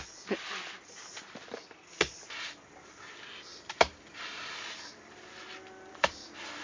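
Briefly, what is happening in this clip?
Gloved hands rubbing and smoothing wet mud plaster over the dome of a clay oven.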